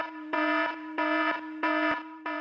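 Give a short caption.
Alarm sounds.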